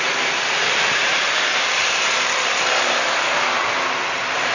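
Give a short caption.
A snowplow truck's engine running under a steady broad rushing noise as its front plow blade pushes through deep snow.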